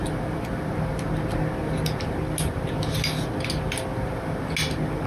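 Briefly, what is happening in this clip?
Small sharp clicks of metal and plastic pistol parts as the slide, guide rod and recoil spring of an airsoft gas blowback pistol are fitted together by hand.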